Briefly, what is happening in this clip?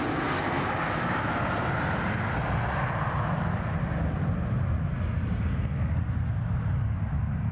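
Delta MD-88 jetliner's tail-mounted turbofan engines at takeoff power during the takeoff roll: a loud, steady jet roar.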